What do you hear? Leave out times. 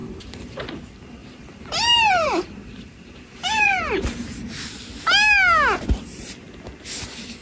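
Young kitten meowing repeatedly.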